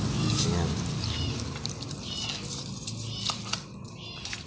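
Hands rubbing salt and pepper into raw chicken pieces on a plate: soft, wet handling sounds with a few light clicks in the second half. Faint chirping calls sound in the background.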